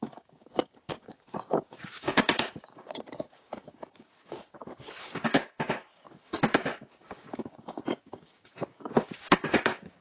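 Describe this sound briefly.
A hammer striking the staple-setting tool of alligator belt lacing, driving the lacing staples through a rubber conveyor belt: a long series of sharp knocks at an uneven pace, some harder than others.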